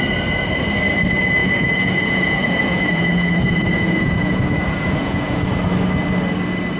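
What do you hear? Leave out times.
A London Overground Class 378 electric multiple unit passing close by on curved track: wheels rumbling with a steady high-pitched wheel squeal.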